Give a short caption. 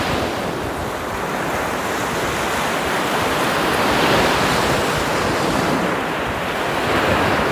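Small surf waves breaking and washing up a sandy beach.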